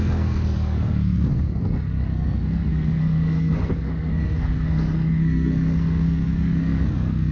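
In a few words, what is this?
motorcycle engine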